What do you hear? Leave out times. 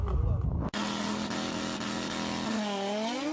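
A Volkswagen Golf hatchback's engine running with wind noise as it is filmed from a car alongside.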